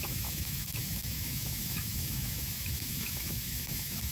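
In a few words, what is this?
campfire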